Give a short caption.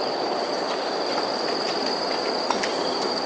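Steady high-pitched drone of insects at two pitches over a constant background hum, with faint scattered bird chirps.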